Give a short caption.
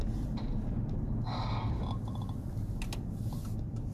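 Steady low rumble of a moving car heard from inside the cabin.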